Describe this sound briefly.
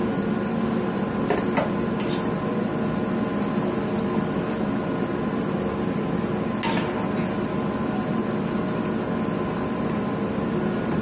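Cooking utensils clink against a pan a few times, sharply, as vegetables are scooped out of steaming water, over a steady kitchen hum.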